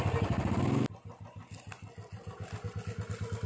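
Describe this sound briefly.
Motorcycle engine running just after starting.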